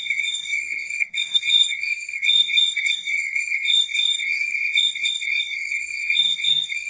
Sound effects > Objects / House appliances
WHSTMech-Blue Snowball Microphone, CU Whistle, Samba, Rhythm Nicholas Judy TDC
A samba whistle rhythm.
Blue-brand, Blue-Snowball, brazil, rhythm, samba, whistle